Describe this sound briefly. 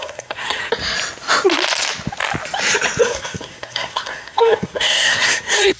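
Wooden Jenga blocks clattering onto a hardwood floor as a puppy knocks the tower over, with people laughing and exclaiming.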